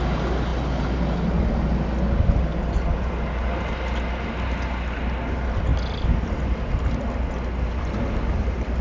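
Wind rumbling on the action camera's microphone over a steady wash of sea water against shoreline rocks.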